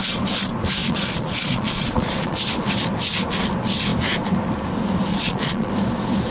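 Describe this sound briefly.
Foam sponge dauber dabbing and rubbing black leather dye onto a shoe's leather, a quick run of soft wet taps and strokes.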